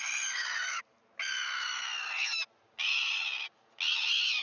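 Red-billed tropicbird screeching in the hand: four harsh, shrill calls of about a second each with short gaps between them, the protest of a bird pulled from its nest and held.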